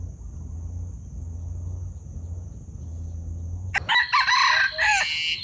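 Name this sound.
rooster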